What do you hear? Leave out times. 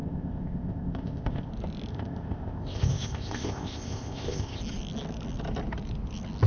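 Fishing reel being cranked with a whirring, ratcheting sound while a hooked bass bends the rod. Wind rumbles on the microphone.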